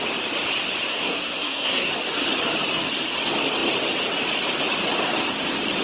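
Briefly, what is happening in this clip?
High-pressure water spray washing down a semi truck, a steady hiss with water splashing off the truck and floor.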